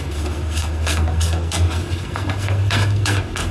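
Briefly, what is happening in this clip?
Tarot cards being shuffled by hand: an irregular run of many quick, crisp flicks and snaps, over a faint low steady hum.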